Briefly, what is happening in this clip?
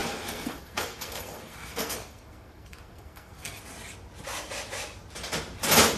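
Intermittent knocks, clicks and rubbing of a metal partition-wall door frame being handled and fitted against an upright post.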